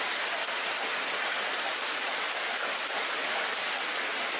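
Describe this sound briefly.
Steady rain falling onto open water.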